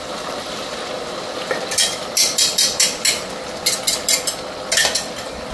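Sauce sizzling softly in a hot wok as it is poured in, with three runs of quick sharp clicks from a metal whisk knocking against the glass measuring cup, ending in a louder knock.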